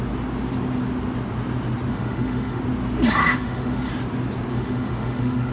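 A short groan of effort with falling pitch from a man pushing through a push-up, about three seconds in, over a steady low hum.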